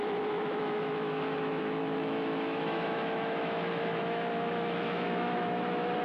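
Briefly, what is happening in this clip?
Open-wheel race car engine running at speed, its steady note climbing slowly and smoothly as the car accelerates.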